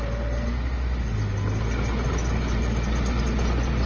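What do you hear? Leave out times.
Diesel engine of a Komatsu D20P crawler bulldozer running steadily at work, with a continuous low hum that swells slightly a couple of times.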